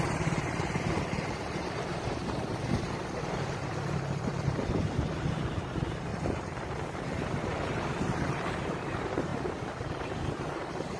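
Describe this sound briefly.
Wind noise on the microphone of a moving motorcycle, with the motorcycle's engine running steadily underneath at a cruise.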